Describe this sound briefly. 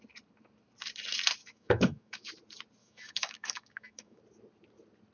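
Foil trading card packs and cards being handled on a tabletop.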